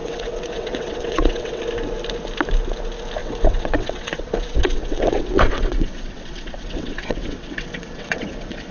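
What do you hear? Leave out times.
Underwater sound heard through a submerged camera's housing.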